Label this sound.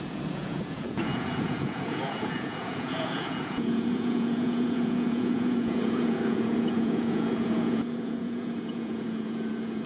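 siren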